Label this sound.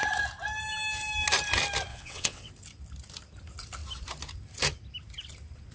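fowl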